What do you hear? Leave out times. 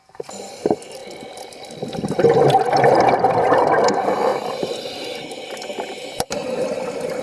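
Scuba diver breathing through a regulator, heard underwater.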